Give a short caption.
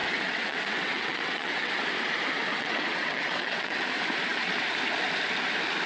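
Water running steadily over the small stepped cascades of a stone-lined water channel, an even splashing flow.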